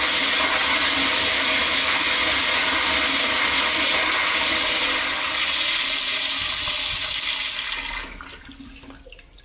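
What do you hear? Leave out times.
Commercial toilet with a chrome flushometer valve flushing: a click.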